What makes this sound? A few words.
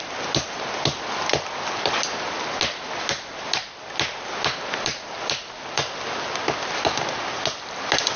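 knife chopping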